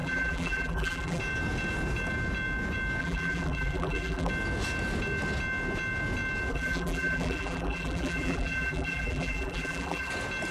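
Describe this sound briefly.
Freight cars of a slow-moving CSX train rolling past: a steady rumble and clatter of steel wheels on the rails, with a high, steady squeal held underneath the whole time.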